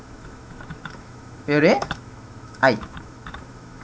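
Computer keyboard typing: a run of light key clicks as code is typed in, broken by two short spoken words about halfway through, which are the loudest sounds.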